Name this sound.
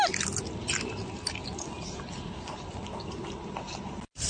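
macaque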